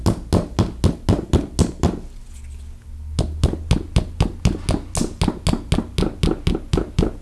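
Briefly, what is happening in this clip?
Ball-peen hammer tapping a rubber sealing-cap strip down onto the filler holes of a small sealed scooter battery.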